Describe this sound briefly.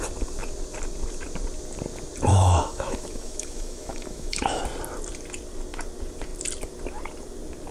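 Close-miked chewing and biting of a mouthful of rice and spicy stir-fried pork (jeyuk bokkeum): wet, crunchy mouth sounds made of many small clicks.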